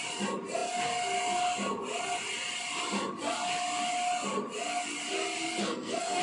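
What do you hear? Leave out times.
Large-format tarpaulin printer printing.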